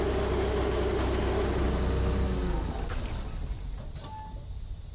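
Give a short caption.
Cat compact crawler dozer's diesel engine idling steadily.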